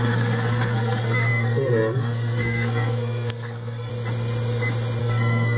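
3D-printed bevel-gear gearbox on a 3D printer running under its motor: a steady low hum with faint higher whines, dipping briefly in level about two-thirds of the way through. The gearbox's new 5 mm drive shaft is still breaking in.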